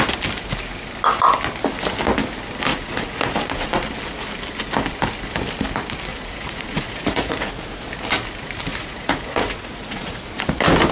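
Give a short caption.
Maine Coon kitten playing with a wand toy on a cat tree: irregular soft clicks and rustles as it bats and pounces.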